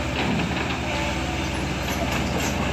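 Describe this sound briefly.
Small Kobelco hydraulic excavator's diesel engine running steadily as it digs.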